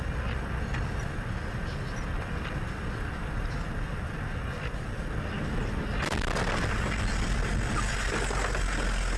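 In-vehicle dashcam road noise while driving on a snowy highway: a steady low rumble of engine and tyres. About six seconds in it jumps to a louder rushing noise that holds on.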